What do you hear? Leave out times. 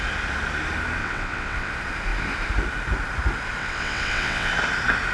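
Steady wind and road noise from riding along a street, heard through an action camera.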